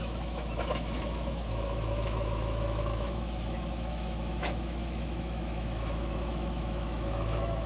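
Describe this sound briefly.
Diesel engine of a JCB 3DX backhoe loader running while it digs and loads soil.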